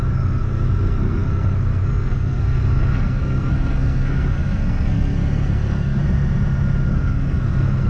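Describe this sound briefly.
Honda VFR800's V4 engine running at road speed under heavy wind rush on the microphone.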